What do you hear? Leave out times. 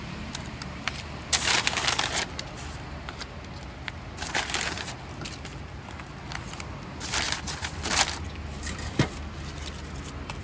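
Street ambience: a steady low hum of road traffic.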